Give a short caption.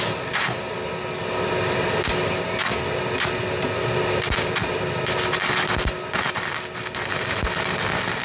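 Stick (SMAW) welding arc from a MultiPro EG 200A-SC IGBT DC inverter welder.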